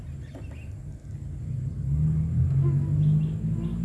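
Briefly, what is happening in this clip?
Outdoor background noise with faint, scattered bird chirps.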